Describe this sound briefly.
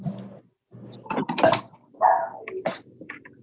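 Wire whisk clicking and tapping against a mixing bowl as icing is whisked, in irregular clicks with a couple of louder knocks, over a steady low hum.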